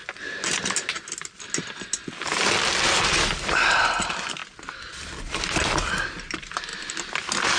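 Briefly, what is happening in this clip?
Plastic vapor-barrier sheeting crinkling and rustling as a person crawls over it.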